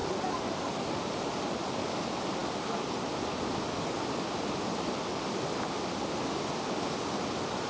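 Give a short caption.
Waterfall pouring down a rock face into a pool: a steady, unbroken rush of water.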